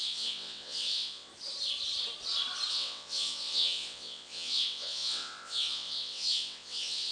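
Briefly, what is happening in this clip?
Small birds chirping in a continuous, dense, high-pitched chorus of rapid chirps.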